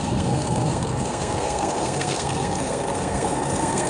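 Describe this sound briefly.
Live-steam model truck's small steam engine running under way.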